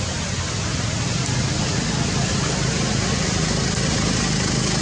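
Steady low hum of a motor vehicle's engine, growing steadily louder.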